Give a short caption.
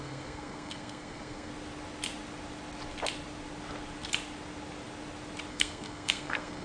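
Computer keyboard keys pressed one at a time: about a dozen isolated keystrokes at irregular gaps, over a faint steady hum.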